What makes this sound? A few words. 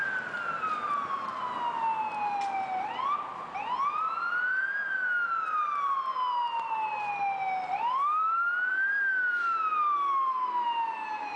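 siren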